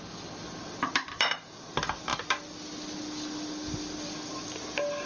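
A kitchen utensil clinking against a plate and pan: a cluster of sharp clinks about half a second in, another about one and a half seconds in, and one more ringing clink near the end.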